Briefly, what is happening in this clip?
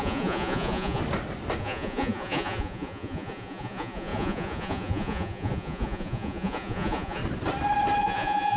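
Railway carriage running at speed, heard at an open window: wheels clattering over the rail joints with wind rush.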